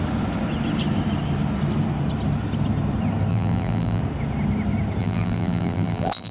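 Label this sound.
golf driver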